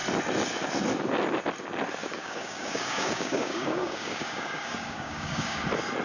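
Engine of a motorized flat-bottomed rice-field boat running steadily as it moves across the wet field, with a rough, rapid clatter.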